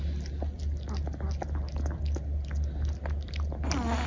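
A long-haired chihuahua licking and chewing banana off a metal spoon: many small quick wet clicks and smacks over a steady low hum, with a brief louder rasp near the end.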